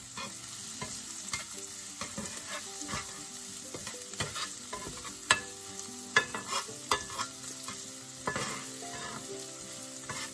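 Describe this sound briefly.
Chopped onions and garlic sizzling in oil in a non-stick frying pan, with a spatula scraping and knocking against the pan as they are stirred, giving a scatter of sharp clicks over the steady sizzle.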